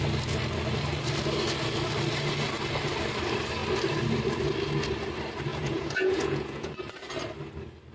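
Pork pieces sizzling and crackling in oil in a pan, over a steady low hum, with a short knock about six seconds in. The sizzle drops to a faint level over the last couple of seconds.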